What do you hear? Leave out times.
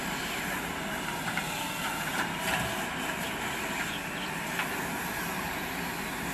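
JCB 4DX backhoe loader's diesel engine running steadily under load as the backhoe digs and swings its bucket to dump soil into a tipper truck, with a few short sharp knocks.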